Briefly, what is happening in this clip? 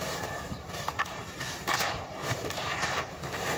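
Dry red dirt chunks crushed and crumbled by hand, with sharp cracks as pieces snap and a gritty rustle of crumbs and powder falling into a plastic tub of loose dirt.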